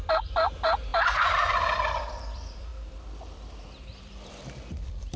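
The last few of a run of evenly spaced turkey yelps, about four a second, then a wild turkey gobbler gobbling about a second in, the gobble fading over the next second or so.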